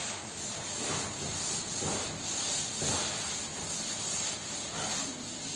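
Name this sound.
blackboard wiping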